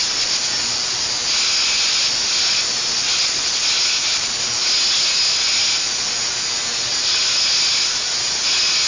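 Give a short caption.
Angle grinder grinding metal: a loud, steady hiss with a high whine.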